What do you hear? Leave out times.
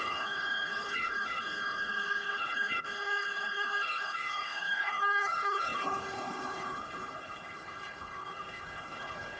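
Italian fire engines responding with two-tone sirens over truck engine and road noise.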